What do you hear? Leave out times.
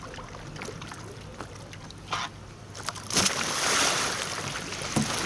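Sea kayak being rolled.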